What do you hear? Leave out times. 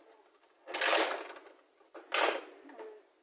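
Hand rummaging inside a cardboard gift box: rustling and crinkling of the packaging around the items.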